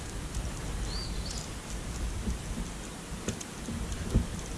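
Spinning reel being cranked against a hooked fish, a faint irregular clicking over a low rumble of wind and water.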